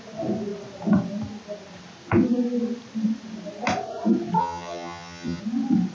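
Three sharp computer mouse clicks at uneven intervals, over a faint low murmur.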